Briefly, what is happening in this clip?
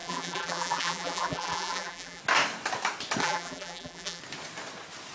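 Small plastic toy truck knocking and rolling on a hard floor as it is pushed by hand: four sharp knocks.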